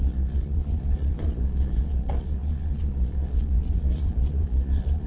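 Small chip brush scrubbing gloss Mod Podge onto a rough rock, bristles scratching on the stone in quick regular strokes, about four a second.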